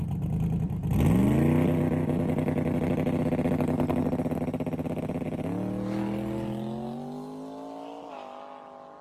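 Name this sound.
car engine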